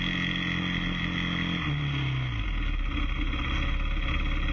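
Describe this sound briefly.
Quad (ATV) engine being ridden, revving up and down with the throttle and gear changes.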